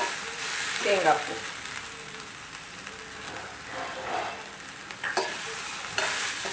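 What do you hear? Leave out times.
A steel spoon stirring steamed sprouted green gram through a mustard-seed tempering in a metal kadai, with repeated scrapes and clinks against the pan over a steady sizzle of hot oil.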